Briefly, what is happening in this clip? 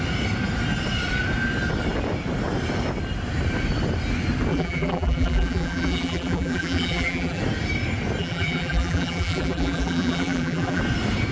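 Double-stack intermodal freight cars rolling past at speed: a steady, loud rumble of wheels on rail, with high-pitched wheel squeal coming and going.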